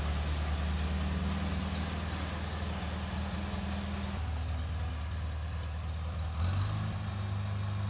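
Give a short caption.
1950 Farmall Cub's four-cylinder flathead engine running steadily as the freshly restored tractor is driven.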